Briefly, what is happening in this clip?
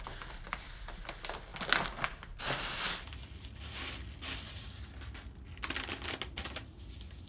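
Plastic packet of wet wipes for screen doors crinkling and crackling in hands wearing disposable plastic gloves, as the packet is handled, opened and a wet wipe is pulled out.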